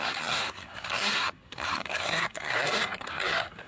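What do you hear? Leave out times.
Plastic toy truck loaded with sugarcane being dragged on a string through dry grass and straw.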